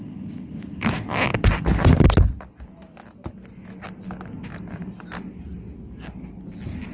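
A curtain pushed aside close to the phone: fabric rustling and scraping loudly for about a second and a half, then a few faint clicks.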